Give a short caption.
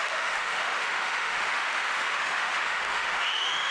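Large audience applauding steadily and at length, with a few cheers rising over the clapping.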